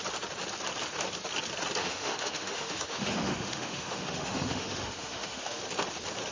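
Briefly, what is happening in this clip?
Heavy hailstorm: hailstones and rain pelting open desert ground, a dense steady hiss scattered with many small sharp ticks of hail striking.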